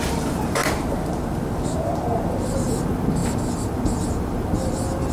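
Marker writing on a whiteboard: a single sharp click about half a second in, then a run of short, faint, scratchy pen strokes.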